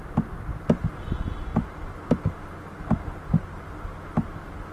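Computer mouse button clicking, about eight short clicks at uneven intervals, as it draws pencil strokes, over a low steady hum.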